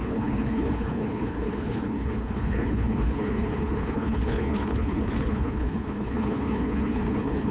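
Cabin noise of an Airbus A220-300 taxiing: its Pratt & Whitney PW1500G geared turbofans running at taxi power with a steady low hum over a constant drone, and a few faint clicks around the middle.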